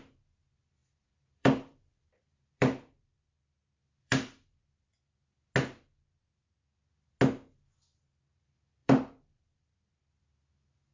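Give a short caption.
Tack hammer striking a hard painting panel.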